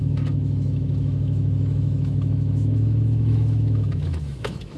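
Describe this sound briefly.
A 2001 Toyota Tundra 4x4's engine pulling steadily over rough ground, heard from inside the cab.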